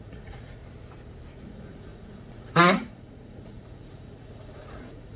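A short, squeaky honk about two and a half seconds in as the tight-fitting lid of a rigid cardboard tablet box is pressed down, with light handling and sliding of the box before and after.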